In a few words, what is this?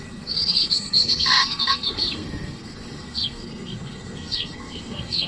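songbird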